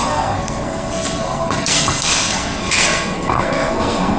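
Background voices of people talking in a large indoor hall, with a few sharp knocks, the loudest about three and a half seconds in.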